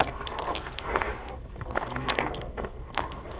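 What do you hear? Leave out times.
Dominoes clicking against one another and on a wooden tabletop in many quick, irregular clacks as players draw their tiles and stand up their hands.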